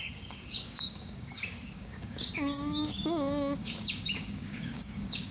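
Alpaca humming: two short, steady hums close together about two and a half seconds in, with birds chirping throughout.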